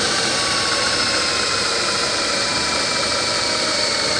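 DeWalt cordless drill running steadily under load, its bit boring through a steel fender bracket; the motor's whine sinks slightly in pitch as it goes.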